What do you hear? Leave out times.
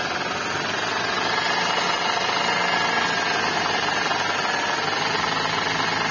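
Suzuki Ignis engine idling with a rough growl from the accessory belt drive, the sign of a worn V-belt tensioner pulley bearing.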